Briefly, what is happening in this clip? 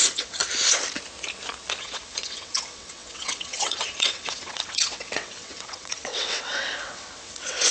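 Close-miked chewing and mouth sounds of a person eating ramen noodles, many small wet clicks.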